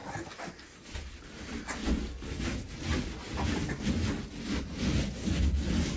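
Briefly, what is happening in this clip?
A handheld angle grinder running.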